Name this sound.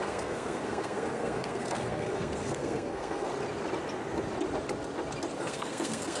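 safari vehicle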